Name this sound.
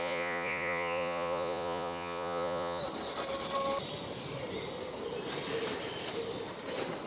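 forest ambience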